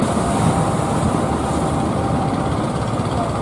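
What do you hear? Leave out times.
Inboard engine of a wooden fishing boat running steadily as the boat comes in under power.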